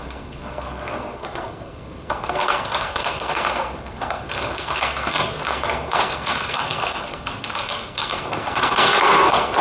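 Thin plastic water bottle crackling and crinkling as hands grip it and press tape onto its cut edge. It starts about two seconds in and is loudest near the end.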